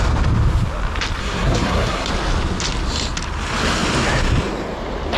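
Wind buffeting the microphone, with a low rumble that swells about four seconds in, over the wash of small waves on a pebble beach. A few sharp clicks come through in the middle.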